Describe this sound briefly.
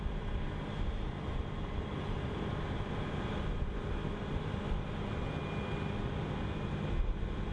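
Claas Lexion 8900 combine harvester running while harvesting canola: a loud, steady heavy-engine drone with the hum of its threshing and straw-chopping machinery.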